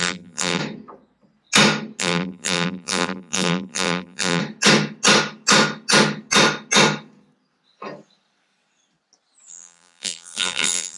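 Hammer striking a steel bar used as a drift on a Fordson Major tractor's clutch and brake shaft, each blow ringing like metal. Two blows, then a steady run of about a dozen at roughly two a second, one more, and a short quick cluster near the end.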